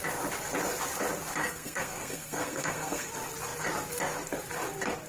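Wooden spatula stirring and scraping a thick milk and milk-powder mixture in a non-stick kadhai, in irregular strokes about two a second.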